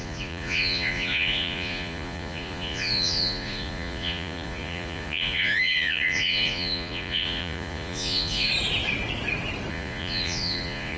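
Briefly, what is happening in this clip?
Small songbirds chirping and whistling, short notes scattered throughout.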